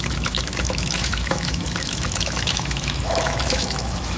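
Creamy sauced spiral pasta being tipped from a pan into a glass baking dish: soft, wet sliding and slopping with many small clicks.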